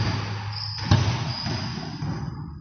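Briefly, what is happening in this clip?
Basketball game in a gym: the ball bouncing on the court and thuds of players' feet, with repeated short high squeaks of sneakers on the floor, in an echoing hall.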